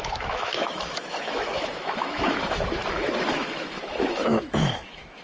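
Steady rushing noise of creek water and wind on the microphone, with two loud bumps close together near the end, after which it goes quieter.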